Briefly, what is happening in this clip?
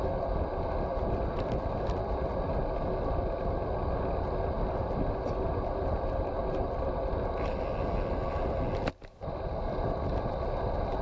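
Steady rushing wind and road noise on a bicycle's handlebar-mounted camera while riding.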